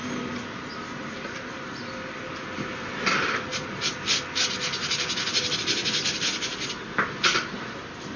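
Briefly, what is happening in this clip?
Bristle brush scrubbing and dabbing acrylic paint onto cartridge paper and working paint on a paper palette. It comes as faint, scratchy rubbing in a few short bursts.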